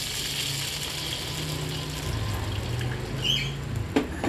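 Tamarind water poured from a plastic container into a wok of hot oil and fried garlic, a steady splash of liquid filling the pan. A brief squeak comes about three and a half seconds in, then two sharp knocks of the metal ladle against the wok a little after four seconds.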